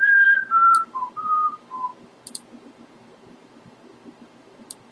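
A person whistling a short tune of about six notes that steps mostly downward in pitch, ending about two seconds in. A few faint clicks follow.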